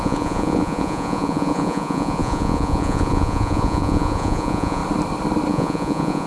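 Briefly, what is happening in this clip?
Wind rumbling against an action camera's microphone while walking on a trail, over a steady faint hum.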